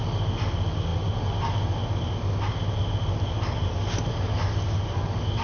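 Masala-coated fish pieces shallow-frying in hot coconut oil in a nonstick pan. The oil gives a steady faint sizzle with small pops about once a second, over the induction cooktop's steady hum and high whine.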